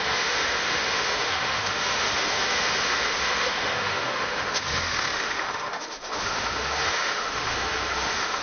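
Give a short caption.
1978 Datsun engine running, its throttle worked by hand at the carburetor.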